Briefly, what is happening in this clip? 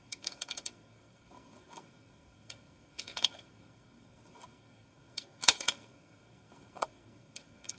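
9 mm cartridges being pressed one at a time into a SIG Sauer SP2022's double-stack pistol magazine. Each round seats with a short, sharp click.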